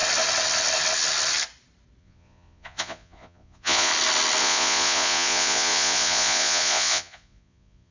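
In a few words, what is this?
electric ratchet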